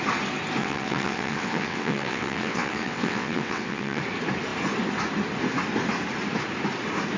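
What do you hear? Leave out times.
Freight train wagons rolling past at steady speed, the wheels clattering with a constant stream of clicks as the cars go by.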